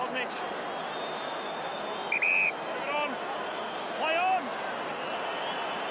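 Steady noise of a large stadium crowd during a football match. A short, shrill whistle blast sounds about two seconds in, and a couple of voices call out about two and a half and four seconds in.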